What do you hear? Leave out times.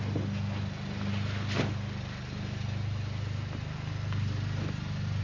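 A motor running steadily in the background, a low hum that grows slightly louder. Over it comes the rustle of tent fabric being handled.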